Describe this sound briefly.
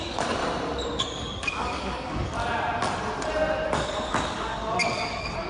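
Badminton racket strikes on a shuttlecock: sharp pops repeated at irregular intervals, over a steady babble of voices in a large, echoing sports hall.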